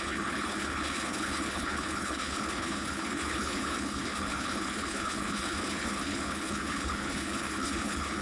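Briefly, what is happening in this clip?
Lockheed T-33 jet trainer in flight, heard inside the closed cockpit: the Allison J33 turbojet and rushing air, steady and loud, with a constant low hum.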